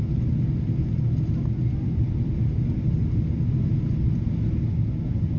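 Steady low rumble of an airliner's engines and rushing air, heard from inside the passenger cabin during descent.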